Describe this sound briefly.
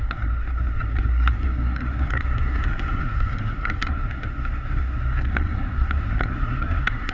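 Quad bike (ATV) engine running steadily under way over a muddy track, with a steady high whine above the engine note and scattered sharp ticks throughout.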